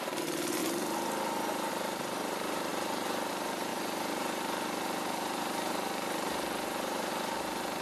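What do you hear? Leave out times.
WAKITA HPG2300is inverter generator's small gasoline engine running steadily.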